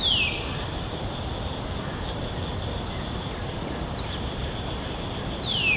Missouri, USA - Bulls and cows in a field in Missouri, USA
Some bulls and cows calling and mooing in the countryside of Missouri. Birds and light wind in the trees in background. Sound recorded by a MS setup Schoeps CCM41+CCM8 Sound Devices 788T recorder with CL8 MS is encoded in STEREO Left-Right recorded in may 2013 in Missouri, close to Bolivar (an specially close to Walnut Grove), USA.